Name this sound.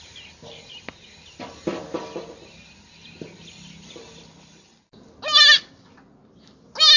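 goat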